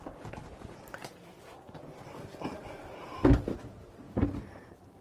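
Wood-panel interior door of a motorhome being swung and pushed by its handle: a few light clicks, then three sharp knocks in the second half as it bumps and latches.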